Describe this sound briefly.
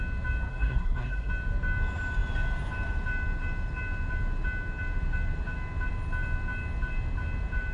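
Railroad grade-crossing warning bell ringing steadily while the crossing signals are active, warning of an approaching train.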